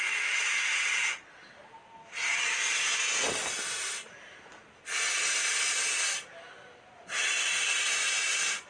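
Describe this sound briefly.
Breath blown by mouth into the valve of a plastic beach ball.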